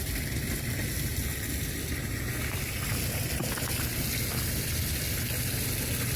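Steady outdoor background hiss over a low rumble, with one sharp click about three and a half seconds in.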